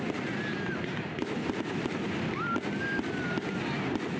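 Fireworks display going off: a dense, continuous crackling of many small pops, with sharper bangs every second or so.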